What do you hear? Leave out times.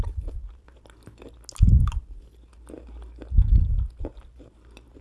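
Close-miked chewing and biting.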